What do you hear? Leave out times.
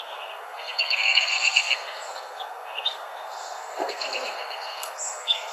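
Several songbirds singing and calling over one another, with many short chirps and repeated rapid trills, over the steady rush of a creek.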